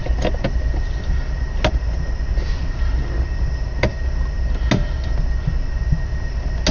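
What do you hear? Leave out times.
Scattered sharp plastic clicks and light rattling of wiring connectors being handled and plugged into the back of a 2006 Ford F-550's gauge cluster, with a few louder single clicks among them, over a low steady hum.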